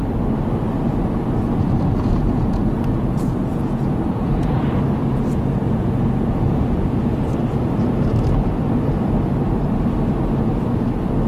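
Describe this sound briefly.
Steady road and engine noise of a car driving at an even speed, heard from inside the cabin.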